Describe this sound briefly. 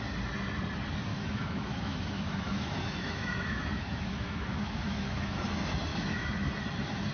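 Freight cars of a Florida East Coast Railway intermodal train rolling past: a steady, loud rumble of steel wheels on the rails, with a thin, wavering high squeal from the wheels above it.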